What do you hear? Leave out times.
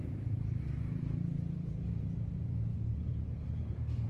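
Steady low rumble of nearby motor traffic running throughout.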